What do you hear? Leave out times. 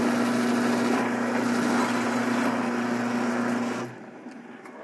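Powermatic drill press running a long twist drill bit through a block of aluminum: a steady motor hum under the noise of the cut.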